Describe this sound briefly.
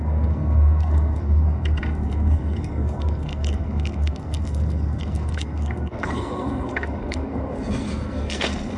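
Small metallic clinks and handling noises as a spinner lure's hooks are worked free from a small trout's mouth.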